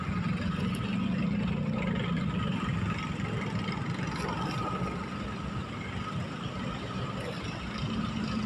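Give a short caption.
Road traffic.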